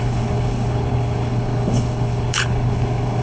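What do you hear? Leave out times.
Small pink plastic toy doll accessories (combs, hairbrushes, hand mirror, toy hair dryer) clicking and tapping against each other as they are picked up, sorted and set down.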